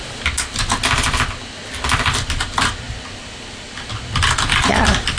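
Typing on a computer keyboard: irregular runs of key clicks, some landing with a dull thud.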